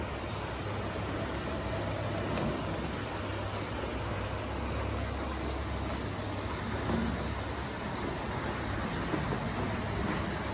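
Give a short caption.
A small fishing boat's motor running at low speed, a steady low hum over a wash of noise.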